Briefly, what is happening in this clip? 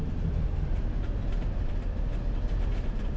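Motorhome's engine and road noise heard from inside the cabin, cruising at highway speed: a loud, steady low rumble.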